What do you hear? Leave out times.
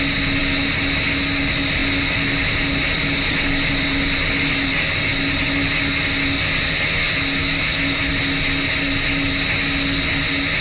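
A 10-inch FPV quadcopter's motors and propellers running steadily in flight: a constant hum and whine that holds the same pitch throughout.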